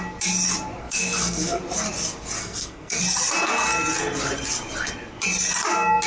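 A flat metal spatula scrapes and knocks against an aluminium kadai while stirring a thick spice paste and yogurt. The strokes come irregularly, and the pan rings faintly after the harder knocks.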